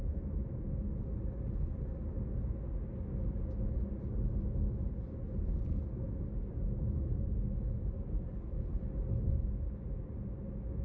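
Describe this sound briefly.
Steady low rumble of a car driving along a road, engine and tyre noise heard from inside the cabin.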